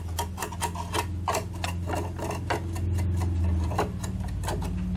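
A small sewing brush scrubbing lint out of the metal rotary hook and bobbin area of a portable sewing machine, as cleaning before oiling. The bristles and handle make quick light clicks against the metal, about three a second, over a steady low hum.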